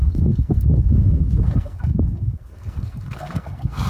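Low, gusty rumble of wind buffeting the microphone over water on an open boat, easing off a little past halfway.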